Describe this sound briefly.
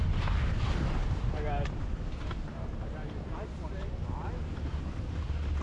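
Wind rushing over the microphone and skis scraping and hissing over packed snow during a run down a groomed slope, the noise surging and easing with the turns.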